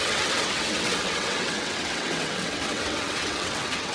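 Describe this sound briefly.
Lionel O gauge toy train running on three-rail track.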